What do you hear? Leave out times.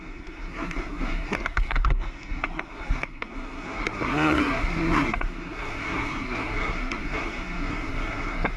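Dirt bike engine revving and running over rough ground, heard close up on a rider-mounted GoPro; the revs rise and fall, dropping off briefly several times. Frequent sharp clicks and clattering knocks run through it.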